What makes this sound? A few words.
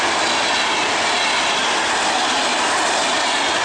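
train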